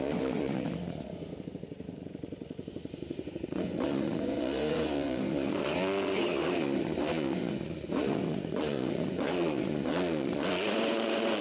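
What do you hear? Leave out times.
Off-road motorcycle engine revving up and down over and over as it is ridden along a rough trail, its pitch rising and falling with the throttle. Knocks and rattles come from the ride over bumps.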